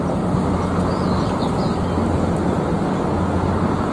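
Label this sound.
ambience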